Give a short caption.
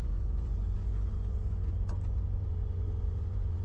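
A car driving, with a steady, loud low engine and road drone.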